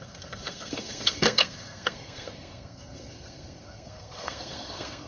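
Tube-shaped live trap knocking and clicking as it is shifted on its small ladder prop, the loudest knocks about a second in, with geese honking in the background.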